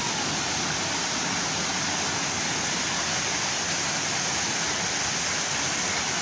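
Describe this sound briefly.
Waterfall pouring onto rocks and into a plunge pool: a steady, unbroken rushing hiss.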